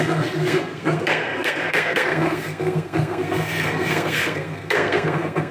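Concrete mixer running with a steady low hum as its drum churns gravel and sand, overlaid by irregular rasping scrapes of steel shovels digging into aggregate.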